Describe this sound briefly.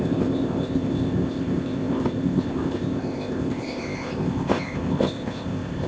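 Bamboo train (norry) running on rails, heard from aboard: its small engine running and the wooden platform rumbling and rattling over the track, loud and dense.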